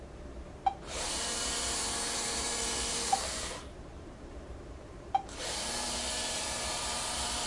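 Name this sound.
servo motor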